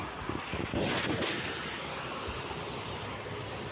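Steady outdoor rushing background noise, with a few short knocks and rustles about a second in as the phone is moved.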